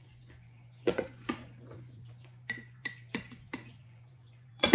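Large metal spoon clinking and knocking against glass canning jars and a bowl as chopped onions are spooned into the jars: a string of light, irregular clicks, some with a short glassy ring, the loudest knock near the end.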